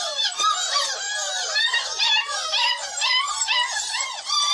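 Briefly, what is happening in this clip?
A litter of beagle puppies whining and yelping together: many overlapping high-pitched cries, dense and nonstop.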